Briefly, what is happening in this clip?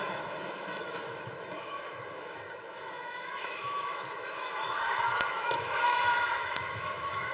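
Badminton rally.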